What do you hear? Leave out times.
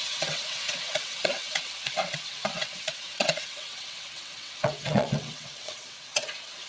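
Spatula scraping and clacking against a frying pan as sliced bitter gourd is stirred into sautéed tomatoes, over a steady sizzle.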